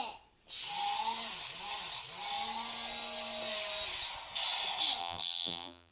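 Small electric motor of a remote-controlled toy CAT forklift whirring steadily for about four seconds, then in two short bursts near the end, with a child's voice vocalizing over it.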